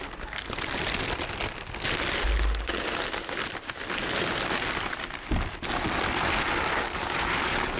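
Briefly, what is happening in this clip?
Plastic packaging film crinkling and rustling in irregular surges as a wrapped car spoiler is handled and unwrapped, with a few sharp knocks and one low bump along the way.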